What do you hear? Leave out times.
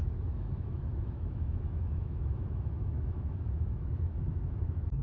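Steady low road and engine noise inside a car's cabin while cruising at highway speed.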